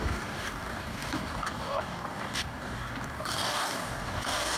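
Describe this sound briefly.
Razor MX650 electric dirt bike riding on a concrete sidewalk: a steady whir from its chain-driven motor and tyres.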